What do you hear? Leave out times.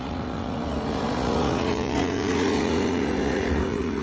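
Small racing go-kart engines running at speed around a dirt oval.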